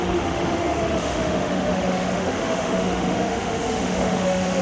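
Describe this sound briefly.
Madrid Metro train running along a station platform: electric traction motors whining with a pitch that glides down and up, over a steady hum and rumble.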